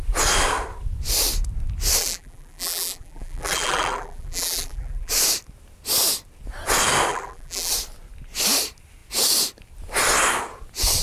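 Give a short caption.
Rhythmic breathwork: three quick, sharp sniffs in through the nose.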